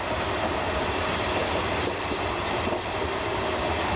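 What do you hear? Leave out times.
Electric train passing close by, a steady loud noise of wheels on rails.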